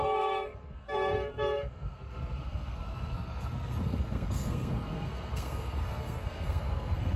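Diesel freight locomotive's multi-tone air horn sounding three blasts, a longer one then two short ones close together, from the lead Pacific National NR-class locomotive. Then comes the steady rumble of the locomotives and container wagons rolling past.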